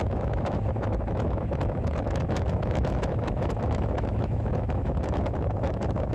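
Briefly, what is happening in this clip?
Wind buffeting the microphone of a motorcycle riding at highway speed, loud and steady, with the bike's running and road noise beneath it and frequent brief crackles from the wind.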